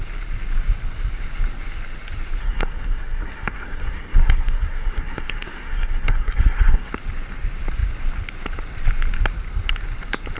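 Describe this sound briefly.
Mountain bike rolling fast over a dirt and gravel track: tyre noise with frequent rattles and knocks from the bike over bumps, and a low wind rumble on the microphone.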